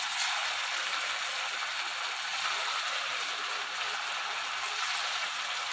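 Potato smiley snacks deep-frying in hot oil in a steel kadai: the oil sizzling with a steady, even crackle of bubbles.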